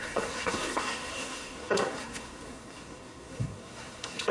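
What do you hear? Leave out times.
Metal hand tools clinking and knocking as a ratchet with an 8 mm hex bit is worked on the rear differential's fill plug.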